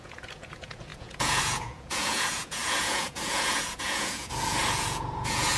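Grey paint sprayed onto plastic scale-model parts: after faint rapid clicking, a run of short hissing spray bursts of about half a second each starts about one and a half seconds in, the last one longer.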